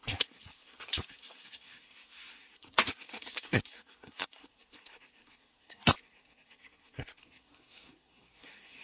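Handling noise from working grease into a driveshaft center support bearing: about half a dozen sharp clicks and light knocks, irregularly spaced, with faint rustling between them.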